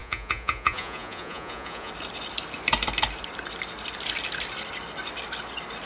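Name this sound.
fork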